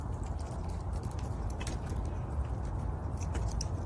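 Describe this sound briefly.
Wood fire crackling in a fire pit: scattered, irregular sharp pops and ticks over a faint low rumble.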